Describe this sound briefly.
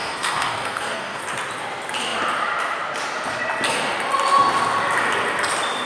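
Table tennis balls clicking off bats and tables, with irregular quick taps from rallies at several tables at once. The sound echoes in a large sports hall.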